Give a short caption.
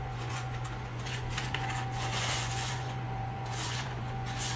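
A raccoon's paws rummaging in a paper french-fry carton.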